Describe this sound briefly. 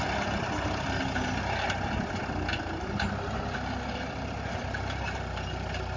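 Farmtrac 60 Valuemaxx tractor's three-cylinder diesel engine running steadily under load as it pulls a nine-tine cultivator through the soil, with a few sharp clicks here and there.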